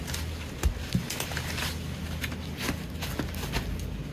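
Scattered light clicks and rustling from handling tools and materials, over a steady low hum.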